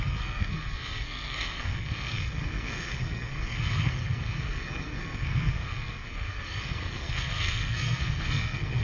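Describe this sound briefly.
Wind buffeting the microphone of a camera mounted on a 470 sailing dinghy that is heeled over under sail, with water rushing and splashing along the hull in uneven surges.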